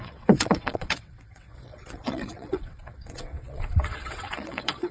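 Irregular knocks and taps on a wooden fishing boat, in a quick cluster about half a second in and again with a dull thud near four seconds. A few short pitched sounds come between them.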